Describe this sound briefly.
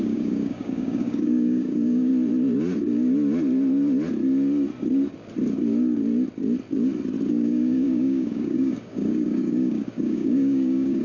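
Dirt bike engine running under load on a singletrack climb, its pitch rising and falling with the throttle, with short drops as the rider backs off.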